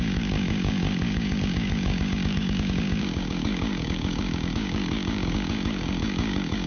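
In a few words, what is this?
chainsaw winch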